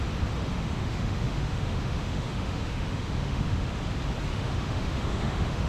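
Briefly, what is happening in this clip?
Large ocean surf breaking against a lava-rock coast.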